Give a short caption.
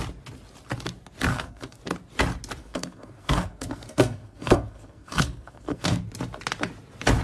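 Hands squeezing and pressing slime: a rapid, irregular stream of sticky clicks and pops.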